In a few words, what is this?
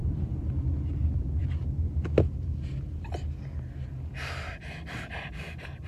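harmonica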